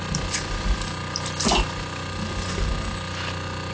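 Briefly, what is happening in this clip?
A few sharp wooden-sounding knocks and clacks, spaced irregularly, as a collapsible net fish trap is hauled hand over hand over the side of a fishing boat, over a steady low hum.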